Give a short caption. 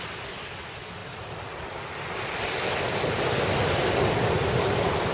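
Ocean surf breaking on a sandy beach.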